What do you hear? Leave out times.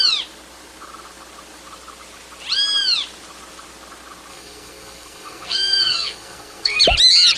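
Great kiskadee (bem-te-vi) calling.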